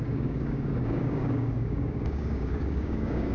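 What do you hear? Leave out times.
Yamaha WR450 supermoto's single-cylinder four-stroke engine running as it rides through a concrete drainage tunnel.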